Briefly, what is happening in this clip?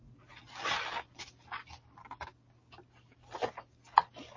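Paper rustling and crinkling in short, irregular handling sounds as hands move a loose paper tag and turn the layered pages of a handmade junk journal.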